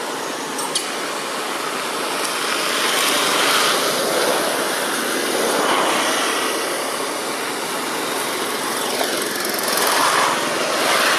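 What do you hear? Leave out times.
Road traffic passing by.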